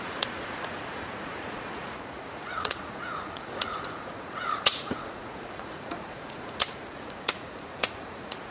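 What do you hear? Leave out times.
Split-wood kindling fire burning and crackling.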